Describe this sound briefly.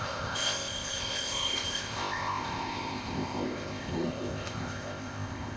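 Electric meat band saw running with a steady hum, its blade giving several bursts of a high-pitched squeal as beef on the bone is pushed through it.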